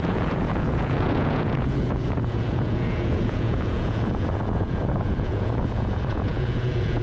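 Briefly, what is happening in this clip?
Kawasaki Ninja ZX-10R's inline-four engine running while riding at street speed.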